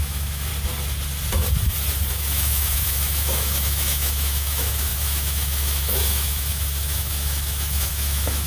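Diced steak sizzling on a hot Blackstone flat-top griddle as it is turned with metal tongs, with a few clicks and scrapes of the tongs on the steel. A steady low hum runs underneath.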